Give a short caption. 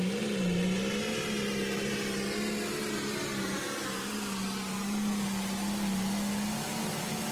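International 1066 pro stock pulling tractor's turbocharged diesel engine running flat out under load as it drags the weight sled, with a high turbo whine over the engine note.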